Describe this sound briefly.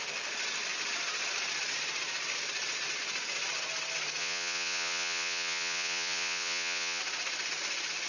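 Motor-driven industrial sewing machine running steadily as it stitches.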